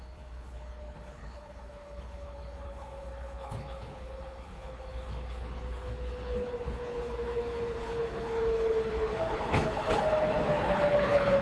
Fulong Station, Gongliao Dist., New Taipei City - At railway platforms
At railway platforms, The train arrived at the station
Zoom H4n+ Rode NT4